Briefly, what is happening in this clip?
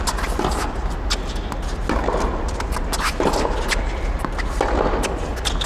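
Tennis balls struck by rackets and bouncing on a hard court in a practice rally.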